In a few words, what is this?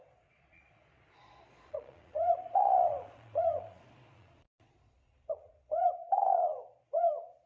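dove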